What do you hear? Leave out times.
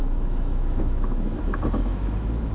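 Car interior noise picked up by a windscreen dashcam: a steady low engine hum while stopped in traffic.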